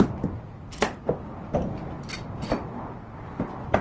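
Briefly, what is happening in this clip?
Irregular sharp clicks and light knocks of bar clamps being tightened and set against wooden window pieces on a workbench.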